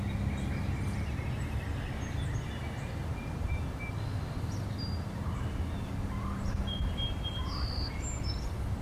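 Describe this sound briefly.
Wild songbirds chirping and calling, short high notes scattered throughout, over a steady low rumble.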